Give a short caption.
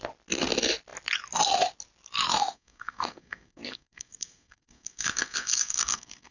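Close-miked crunching of crunchy snacks being chewed, in short irregular bursts with quiet pauses between them.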